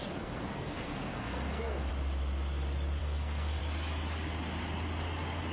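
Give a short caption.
Heavy car-carrier trucks driving past on a road: steady engine and tyre noise.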